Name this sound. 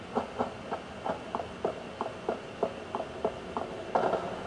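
game footsteps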